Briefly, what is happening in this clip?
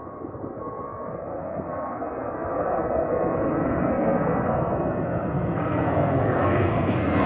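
A Boeing 787 Dreamliner's twin jet engines at takeoff power as the airliner climbs out.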